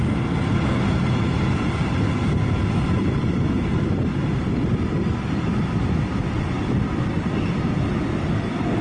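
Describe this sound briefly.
Container freight train wagons rolling past at speed in a steady, loud rumble and rattle.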